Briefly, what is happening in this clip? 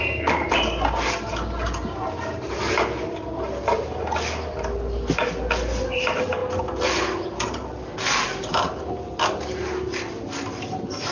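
Irregular scraping and light tapping from hand work at the joint between a corbel ornament and a masonry pillar.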